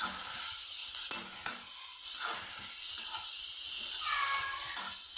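Baby corn and onions frying with a faint steady sizzle in a kadai as a spatula stirs them, with a few light clicks and scrapes of the spatula on the pan. A brief high-pitched wavering sound comes about four seconds in.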